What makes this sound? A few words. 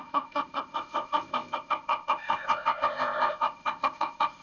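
chicken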